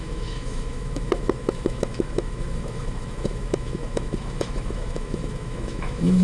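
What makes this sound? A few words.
clicks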